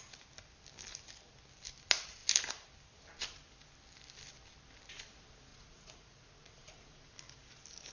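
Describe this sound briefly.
Fingers squeezing, pulling and stretching sticky slime, some of it studded with foam beads: scattered faint crackles, pops and sticky tearing sounds.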